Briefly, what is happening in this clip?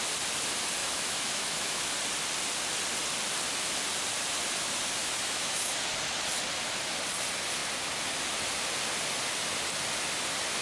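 Waterfall rushing: a steady, even hiss of falling water that holds one level throughout.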